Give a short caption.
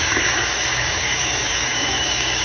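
Bathroom sink faucet running in a steady stream, the water splashing over cupped hands into the basin.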